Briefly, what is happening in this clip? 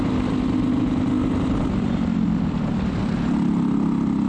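Briggs & Stratton LO206 single-cylinder four-stroke kart engine running hard under racing load, heard from on board the kart.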